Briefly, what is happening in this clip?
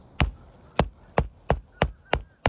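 Steel hammer driving a roofing nail through an asphalt shingle by hand: about a dozen sharp strikes, the first few spaced out.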